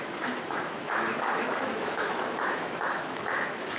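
Audience clapping, a run of distinct claps at about three a second over a steady hiss, as a lecturer is honoured on stage.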